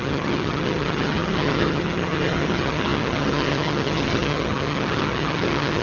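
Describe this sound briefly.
Sea surf washing and breaking against shoreline rocks, a steady rush of water.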